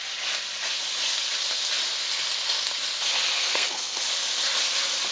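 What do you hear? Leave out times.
Hot oil in a wok, near quiet with a few faint ticks.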